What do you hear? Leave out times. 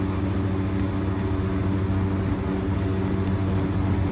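Airboat's engine and air propeller running loud and steady.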